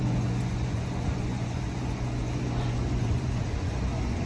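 Steady low hum of an idling engine, even and unchanging.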